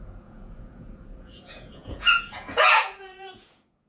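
A dog barking twice, about two seconds in, the second bark louder.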